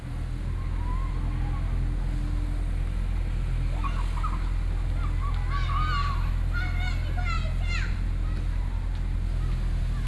鳳雛公園, Sec., Dunhua S. Rd. - in the Park
Children in playground, Traffic Sound, Construction Sound, in the Park
Sony PCM D50+ Soundman OKM II
Taipei City, Taiwan, 31 May 2012